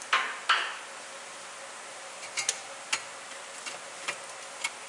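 Skunk2 exhaust pipe being handled into place under the car: two sharp knocks about a third of a second apart, the second ringing briefly, then a few lighter scattered clicks.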